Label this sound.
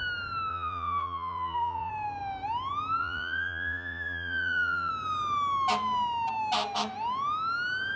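fire engine siren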